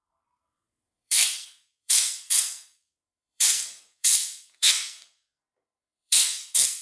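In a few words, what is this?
air blow gun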